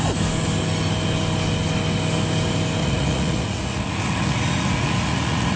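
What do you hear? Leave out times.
Light propeller aircraft's piston engine and propeller droning steadily, heard inside the cockpit.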